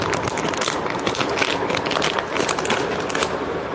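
Plastic packaging pouches crinkling and rustling as they are handled, in short, irregular crackles.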